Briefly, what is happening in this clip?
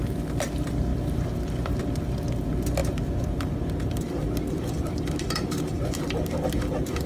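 A green silicone whisk stirring cream cheese into melted butter in a metal saucepan: wet squishing and sloshing, broken by scattered sharp taps of the whisk against the pan, over a steady low hum.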